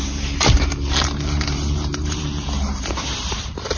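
Snapback cap being handled: fabric rustling with a sharp click about half a second in and a weaker one a little later, over a low steady hum in a car cabin that fades out about three seconds in.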